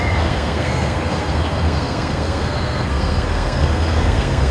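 Wind rumbling on the microphone over steady outdoor background noise, with a few faint short high chirps.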